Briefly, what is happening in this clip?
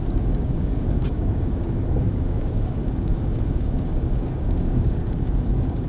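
Steady low rumble of tyre and engine noise inside a car cruising at highway speed.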